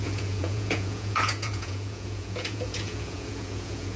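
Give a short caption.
Scattered light clicks and knocks of kitchen utensils and dishes.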